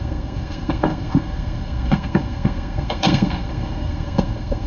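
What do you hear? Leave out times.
Stiff flashcards being handled in a card holder: scattered light clicks and rustles.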